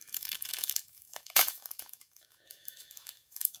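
Foil trading-card pack wrapper crinkling and crackling as it is worked open by hand, with irregular crackles and one sharp crack about one and a half seconds in.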